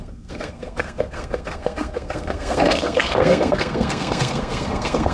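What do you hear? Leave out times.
A Pentair pool filter's plastic drain plug is unscrewed, with short clicks as it turns.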